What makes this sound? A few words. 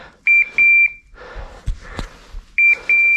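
beeper collar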